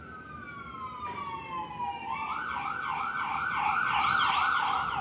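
Emergency vehicle siren: a long wail that slowly falls in pitch, then switches about two seconds in to a fast yelp of about three sweeps a second. The yelp grows louder and stops abruptly near the end.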